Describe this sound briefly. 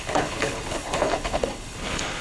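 Irregular light clicks, scrapes and knocks of a replacement 12 V sealed lead-acid battery being worked into the plastic housing of a CyberPower 1000AVR UPS, its connectors pushed onto the battery tabs.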